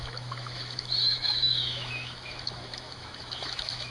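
River water flowing and trickling around a wading angler's legs, with a few faint ticks. A high whistle-like sound falls in pitch about a second in.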